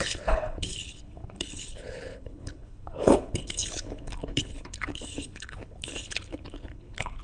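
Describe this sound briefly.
Eating sounds: a metal fork scraping and clinking irregularly on a stainless steel plate as Maggi noodles are gathered, with chewing of mouthfuls of noodles.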